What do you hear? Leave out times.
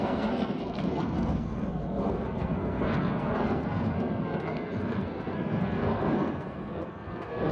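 Military jet flying past and overhead, its engine noise loud and steady.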